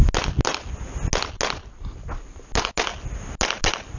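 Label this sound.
pistol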